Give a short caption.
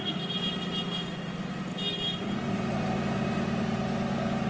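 Maserati MC12's V12 engine idling, a steady low drone with no revving.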